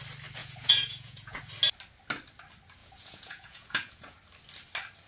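Small hard objects clinking and knocking as they are handled, in irregular strokes with one louder clink about a second in. A steady low hum runs underneath and cuts off suddenly about two seconds in.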